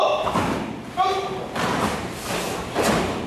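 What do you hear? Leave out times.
A group of karate students moving through a kata together: several sharp thuds of bare feet stamping on foam mats and uniforms snapping, with two short shouted voices.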